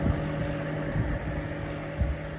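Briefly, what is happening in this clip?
A motor vehicle passing close by on the road.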